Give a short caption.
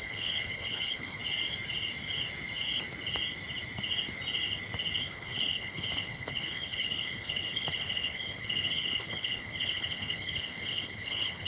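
Night insect chorus of several crickets calling at once.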